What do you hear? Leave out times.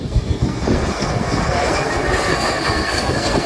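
Airbus A320-200 jet airliner on short final and flaring to land, its engines giving a steady rumble with a high whine that is strongest as it passes close.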